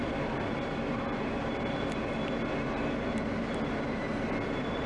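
An R160B Siemens subway car running on the rails, heard from inside the car: a steady, loud rumble of wheels and running gear, with a few sharp clicks about two and three and a half seconds in.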